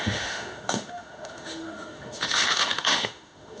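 Paper notebook being handled and shifted: paper rustling, with a sharp click about a second in and a louder rustle between two and three seconds.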